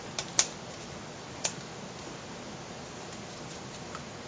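A few sharp, light clicks of small hard parts being handled and set down on a tabletop, the loudest about half a second in and a faint last one near the end, over faint room noise.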